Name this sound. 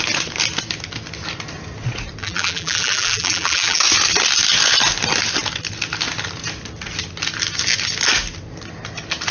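foil wrapper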